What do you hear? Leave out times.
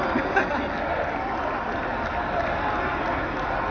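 Large open-air festival crowd cheering and shouting between songs at a metal concert, many voices overlapping.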